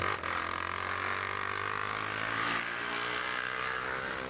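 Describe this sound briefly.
Honda CG 150 Titan's single-cylinder four-stroke engine running through a straight-through exhaust pipe (cano direto) while riding. Its pitch climbs and falls back several times as the throttle is opened and closed, with short drops at the gear changes.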